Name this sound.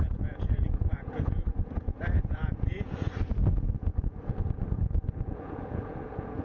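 wind noise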